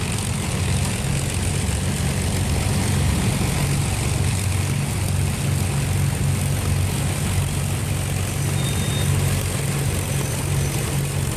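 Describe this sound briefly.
Avro Lancaster bomber taxiing with its four Merlin V12 engines running at low power, a steady deep drone.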